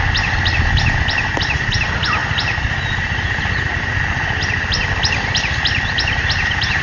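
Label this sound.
bird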